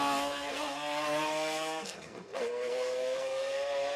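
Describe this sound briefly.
The 1995 McLaren F1 GTR's naturally aspirated 6.1-litre BMW S70/2 V12 at full throttle, its pitch climbing through each gear and dropping at the shifts and lifts, with several loud swells as the car goes by and a sharp drop in pitch as it passes.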